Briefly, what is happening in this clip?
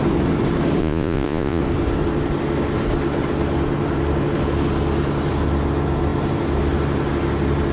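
An engine running steadily at idle, a low even drone that holds one pitch throughout, with a few brief fainter sounds over it late on.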